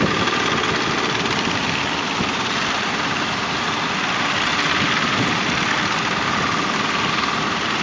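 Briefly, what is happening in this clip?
Steady rush of breaking surf and wind, with the engines of motorized fishing boats running under it as a faint steady whine.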